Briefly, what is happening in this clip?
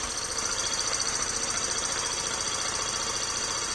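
Small hot-air Stirling engine model running fast and steadily on the heat of a methylated-spirit burner, with its flywheel on a ball bearing: an even, unbroken mechanical running sound of the pistons, connecting rods and flywheel.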